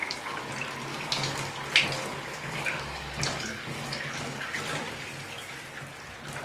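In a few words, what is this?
shower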